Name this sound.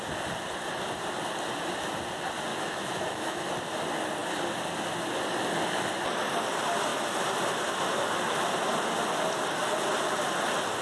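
rain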